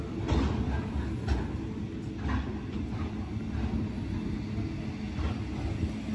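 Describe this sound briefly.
Container freight train's wagons rolling past close by with a steady rumble.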